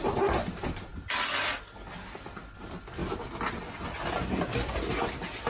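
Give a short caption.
Cardboard box of a water booster pump being handled and opened by hand: a few short scrapes and rustles of the box and its flaps.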